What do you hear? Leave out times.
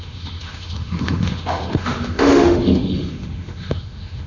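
Sheep bleating.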